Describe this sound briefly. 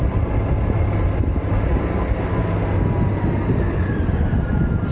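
Suzuki Burgman 650 maxi-scooter's parallel-twin engine running steadily while riding.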